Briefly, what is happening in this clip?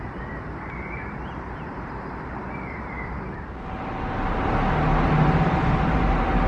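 Düwag N8C tram moving off, its wheels clattering over the rails with a faint high whine from its thyristor drive.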